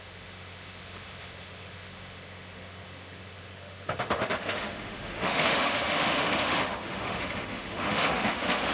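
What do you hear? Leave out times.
Excavator engine humming steadily.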